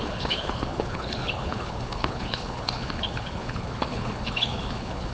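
Scattered light, sharp taps of tennis balls being struck and bouncing on hard courts, with a few faint short squeaks, over a steady low background rumble.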